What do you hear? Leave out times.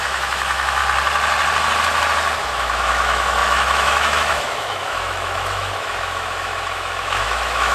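1994 Dodge Ram 2500's 5.9-litre Cummins turbodiesel pushing the truck through deep snow, its engine speed changing in steps several times as the truck drives forward and backs up.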